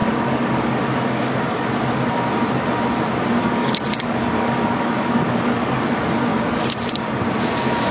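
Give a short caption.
Steady machinery drone heard aboard a Hurtigruten coastal ship: an even low hum with a fainter steady higher tone, broken only by a couple of faint clicks.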